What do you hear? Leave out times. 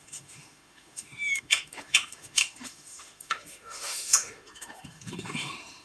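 Eating fufu with slippery okro and ogbono soup by hand: wet mouth clicks and smacks of chewing, with fingers scooping soup and knocking against the bowl, in irregular sharp clicks.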